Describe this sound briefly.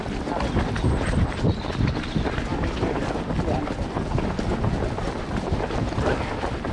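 A pack of runners jogging on a tarmac path, with steady footfalls, wind buffeting the microphone, and indistinct chatter from the runners around.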